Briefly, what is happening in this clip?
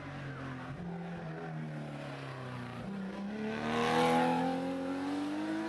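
Race car's engine, a Porsche 911 flat-six, with its revs falling as it slows for a bend.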